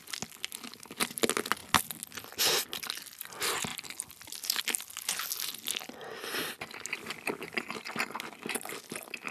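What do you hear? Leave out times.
Close-miked eating of a glazed fried chicken piece: the crispy coating crunches in a dense run of bites, mixed with wet chewing.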